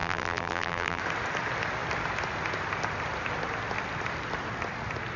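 Crowd applauding: dense, sustained clapping from a large seated audience, starting to ease off near the end.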